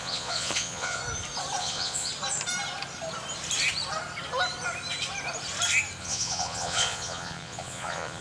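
A steady chorus of many birds calling at once: short overlapping calls without a pause, with the honking of tundra swans and Canada geese among them.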